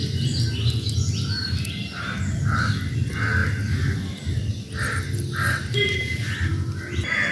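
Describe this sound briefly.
Small birds chirping and calling over a low steady hum, with a few light clinks of a small steel spoon scraping a miniature pan.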